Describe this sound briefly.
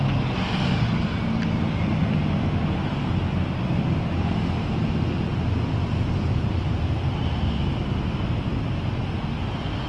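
A steady low engine hum with pitched lines.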